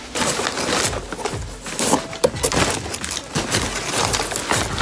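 Soft rustling and scattered crinkles as a folded cotton T-shirt and its wrapping are handled and opened out.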